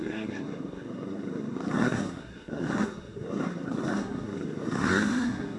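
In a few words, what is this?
ATV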